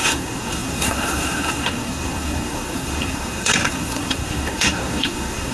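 Small metal tool scraping and tapping against a soldering iron tip to clear off solder: scattered light clicks and scrapes, with two sharper clicks about a second apart past the middle.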